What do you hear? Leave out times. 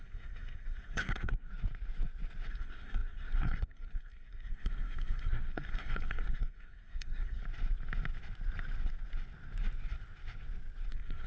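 Mountain bike riding over a rough, stony trail: a constant low rumble with frequent sharp knocks and rattles from the bike jolting over bumps, picked up through the handlebar-mounted camera.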